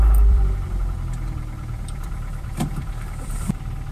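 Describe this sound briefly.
A few clicks.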